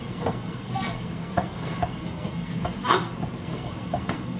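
Kitchen knife knocking on a cutting board, a dozen or so sharp strokes at an uneven pace, over a steady low hum.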